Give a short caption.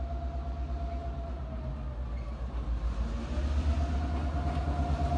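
An EMD GP38-2 diesel-electric locomotive approaching under power: its 16-cylinder two-stroke diesel engine pulses and grows louder.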